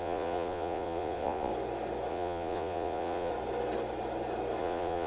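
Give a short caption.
Steady hiss and low hum of an otherwise silent home-movie film transfer.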